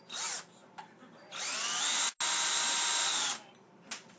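Cordless drill spinning a wire-twisting hook to twist several wires clamped in a vise. A short blip of the trigger comes first. Then the motor winds up with a rising whine and runs steadily for about two seconds, with a split-second dropout, before stopping.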